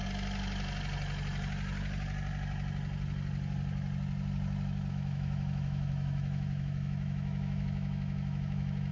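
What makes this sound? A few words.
car engine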